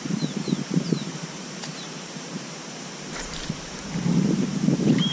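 Wind on the microphone rumbles and builds over the last couple of seconds, over faint scattered clicks and a few short high chirps.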